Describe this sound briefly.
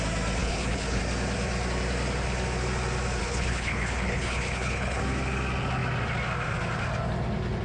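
Old Frick circular sawmill sawing a locust log.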